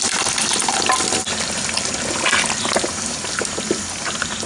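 Thick spinach purée being poured into a wok of simmering meatball gravy, with wet splattering and crackling. About one and a half seconds in it settles to a quieter bubbling simmer with scattered pops as the mixture is stirred with a wooden spoon.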